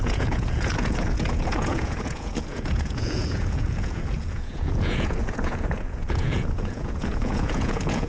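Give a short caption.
Specialized Stumpjumper mountain bike descending a rough, stony dirt trail: a constant rumble of wind buffeting the action camera's microphone.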